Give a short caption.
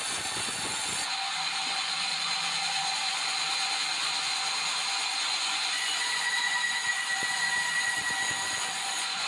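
Large band saw running and ripping a board of red meranti wood, a steady mechanical noise with a thin high whine.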